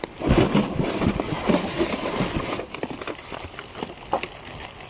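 A few light knocks and clicks with soft rustling as items and packaging are handled among cardboard boxes, mostly in the first two seconds, then only a couple of faint ticks.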